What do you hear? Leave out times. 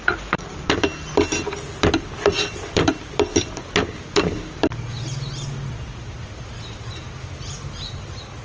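Cleaver chopping on a wooden cutting board.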